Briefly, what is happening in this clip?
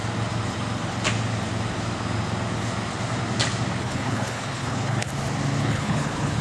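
Fire engine running at idle with a steady low drone.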